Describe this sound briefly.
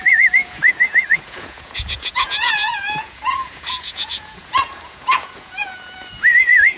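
Sheepdog handler's whistle commands.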